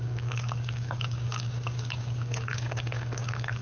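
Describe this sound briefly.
A miniature schnauzer and a West Highland white terrier biting and chewing pieces of soft cooked dog-food donut held out on a gloved hand, with many short, sharp clicks scattered throughout, over a steady low hum.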